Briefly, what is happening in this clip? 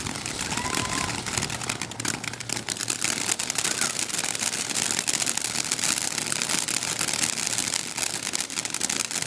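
Ground fountain firework spraying sparks with a steady hiss.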